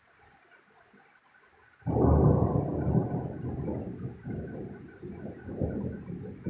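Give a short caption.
Thunder.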